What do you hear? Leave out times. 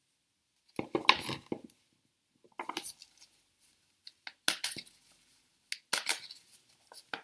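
A deck of tarot cards being shuffled and handled over a wooden table: irregular soft card slaps, riffles and taps.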